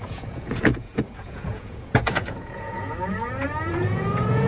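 Roof vent fan in a camper van being switched on at its knob: a few clicks from the dial, then the motor spinning up with a whine that rises in pitch and grows louder toward full speed.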